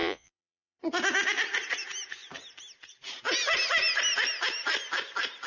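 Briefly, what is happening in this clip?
People laughing in rhythmic bursts of 'ha-ha' pulses, broken into several stretches by abrupt cuts to silence.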